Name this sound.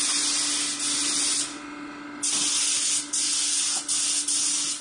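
spray gun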